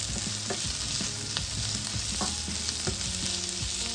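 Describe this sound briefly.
Sliced onions and dried bitter gourd sizzling in oil in a frying pan while a wooden slotted spatula stirs them, with scattered light scrapes and taps of the spatula against the pan.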